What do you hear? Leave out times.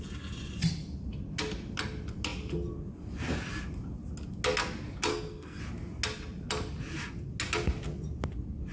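About a dozen sharp metal clicks and clinks, irregularly spaced, from hand tools and rocker gear as the rocker arms are adjusted on a Holden 304 V8 built into a 355 stroker.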